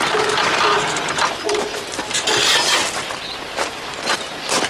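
Gravel crunching as a moped rolls to a stop and its rider steps off, with a louder scuff of gravel about halfway through, then a few footsteps on gravel about half a second apart near the end.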